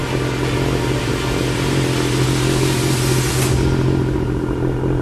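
An engine running steadily at a constant speed, a low even hum with no revving.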